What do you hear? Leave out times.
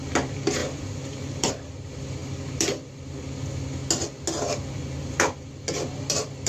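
Metal ladle clinking and scraping against a frying pan as pieces of squid in adobo sauce are stirred, in irregular quick knocks over a steady low hum.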